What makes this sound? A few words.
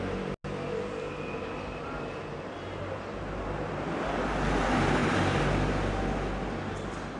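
workshop ambience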